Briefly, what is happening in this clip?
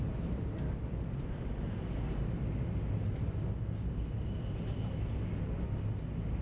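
High-speed electric train running at speed, heard from inside the passenger car: a steady low rumble of wheels on rail with a rush of air noise over it.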